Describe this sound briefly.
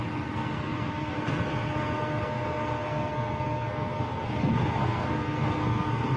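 Pakistan Railways GEU-40 diesel-electric locomotive idling at a standstill: a steady engine hum with several steady tones, and faint voices now and then.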